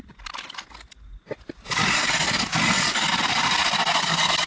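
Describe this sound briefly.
Wood lathe cut.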